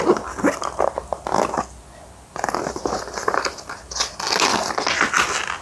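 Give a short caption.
A stiff paper user manual, folded like a poster, being unfolded and handled, crinkling and rustling in irregular crackles.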